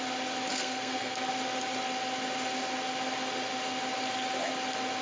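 Electric nail dryer's fan motor running with a steady whining hum; it spins up just at the start, its pitch rising and then holding steady.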